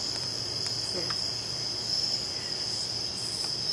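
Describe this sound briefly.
Crickets trilling in one continuous high-pitched drone.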